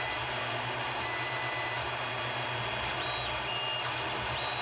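Ender 3 Pro 3D printer running a print: its stepper motors whine in tones that start, stop and change pitch as the print head moves, over the steady hum of its fans.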